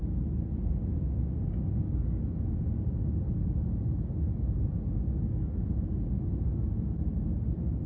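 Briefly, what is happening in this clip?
Steady low rumble of an airliner's jet engines and airflow heard inside the passenger cabin.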